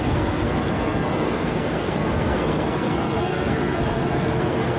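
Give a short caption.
Steady outdoor background noise: an even low rumble with hiss and no distinct events.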